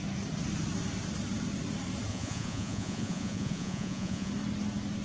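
Steady low motor drone with no breaks, with a couple of faint ticks near the end.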